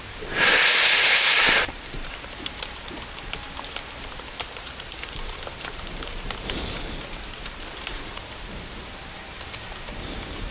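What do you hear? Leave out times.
Typing on a Gateway laptop's keyboard: a long run of quiet key clicks.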